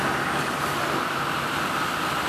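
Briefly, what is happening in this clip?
Rosenbauer Panther airport crash-tender fire trucks running their engines and fire pumps hard to feed their water cannons: a loud, steady engine drone with a steady high whine over it.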